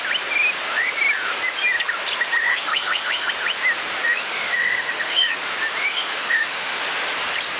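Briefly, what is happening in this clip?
White-rumped shama singing varied phrases of clear whistles and fast repeated notes.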